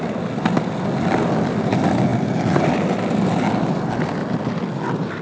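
A steady rolling noise with a handful of sharp clicks and knocks scattered through it.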